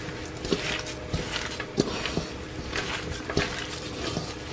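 A hand squeezing and kneading a moist broccoli ball mixture in a stainless steel bowl: soft squishing with irregular light knocks against the metal, about one or two a second.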